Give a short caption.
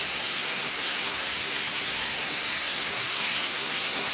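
Fast floodwater rushing down a street in a torrent, a steady, even noise.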